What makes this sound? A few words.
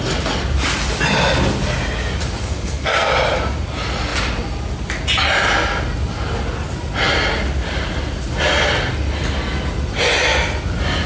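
breathing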